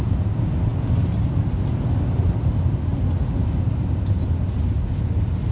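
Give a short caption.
Airliner rolling down the runway just after touchdown, heard inside the cabin as a loud, steady low rumble.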